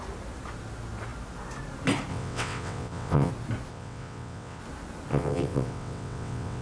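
A few separate knocks and clinks of forks against plates and dishes on a dining table, the loudest about three seconds in and a small cluster a couple of seconds later.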